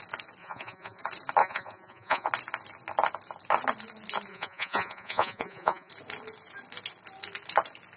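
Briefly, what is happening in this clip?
Hot mustard oil sizzling around banana-leaf-wrapped fish parcels as they are laid into a frying pan.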